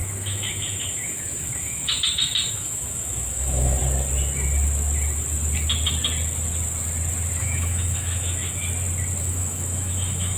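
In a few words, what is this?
insects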